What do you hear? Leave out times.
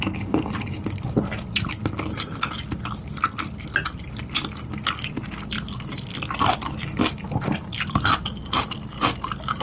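Close-miked mouth sounds of eating instant ramyeon noodles and kimchi: wet chewing and smacking.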